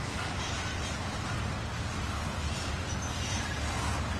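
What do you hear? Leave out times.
Diesel locomotives of a Canadian Pacific intermodal freight train approaching.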